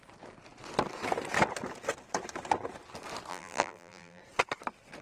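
Handling noise of a clear plastic zip bag of wood-mounted rubber stamps: irregular crinkling rustles of the plastic with small clicks and knocks of the wooden blocks, quieter for a moment near the end.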